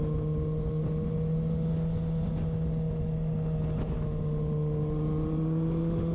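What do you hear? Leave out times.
Sport motorcycle engine under way, heard from the bike, its note climbing gradually and dropping back several times as the rider accelerates through the bends, over a rush of wind noise.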